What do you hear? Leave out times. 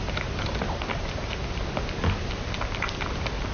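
A kitten suckling milk from a feeding bottle: faint, irregular wet clicks and smacks of its mouth working the nipple.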